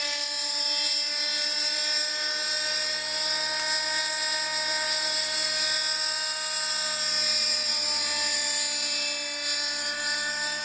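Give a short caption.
Robbe Moskito RC helicopter's Novarossi 50H 8.4 cc two-stroke glow engine running at high speed with its rotors turning. It gives a steady high-pitched whine whose pitch and level rise and fall a little.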